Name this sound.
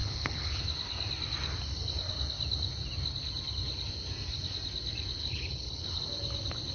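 insects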